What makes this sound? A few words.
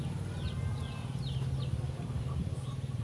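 bird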